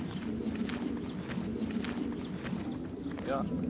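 Low, indistinct men's voices in the open air with scattered light clicks, and a man saying "yeah" near the end.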